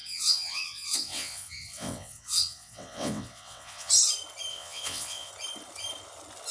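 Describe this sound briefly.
Sambal bajak (chili paste) frying in oil in a small pan.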